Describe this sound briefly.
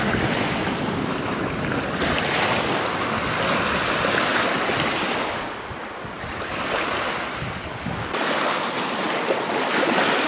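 Small waves breaking and washing up on a sandy lake shore.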